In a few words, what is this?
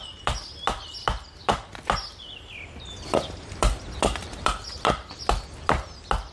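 bow saw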